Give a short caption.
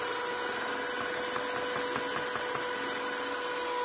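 Bella 10-speed electric hand mixer running steadily with a constant whine, its beaters mixing eggs and flour into creamed butter and sugar for cake batter.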